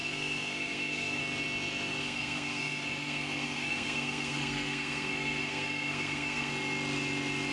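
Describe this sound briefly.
iQ MS362 masonry saw running with a steady high whine over a low hum.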